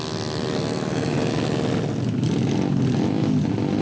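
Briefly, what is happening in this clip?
Several tuned drag-racing motorcycle engines running loudly, their revs rising and falling repeatedly.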